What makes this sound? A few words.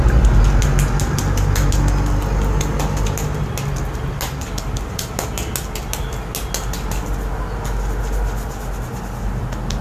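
hair oiling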